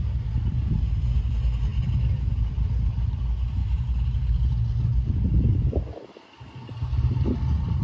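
Low rumble of cars running and driving past, with wind buffeting the microphone. The rumble drops away briefly about six seconds in, then returns.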